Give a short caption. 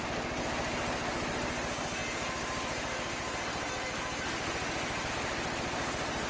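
Sawmill saw running continuously at a steady, loud level while cutting mahogany timber that is pushed through by hand.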